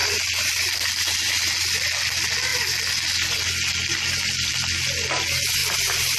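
Chopped onion sizzling steadily in hot oil in a nonstick frying pan with green chilli and curry leaves, stirred with a wooden spatula: the onion being sautéed for a tempering.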